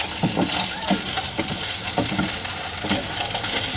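Food sizzling as it fries in a pan, a steady hiss broken by irregular clicks and scrapes of a utensil stirring it.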